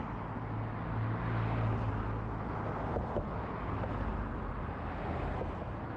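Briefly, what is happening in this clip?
Road traffic passing close by in a steady stream of cars, tyre and engine noise swelling as each vehicle goes past.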